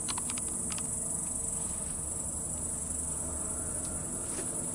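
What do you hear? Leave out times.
Crickets trilling steadily and continuously at a high pitch, with scattered soft footsteps and rustles of someone walking through overgrowth.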